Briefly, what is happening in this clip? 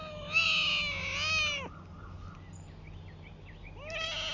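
Cat meowing.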